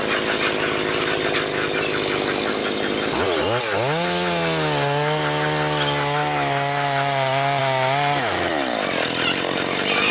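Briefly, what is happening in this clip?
Two-stroke chainsaw cutting through a hollow dead tree trunk.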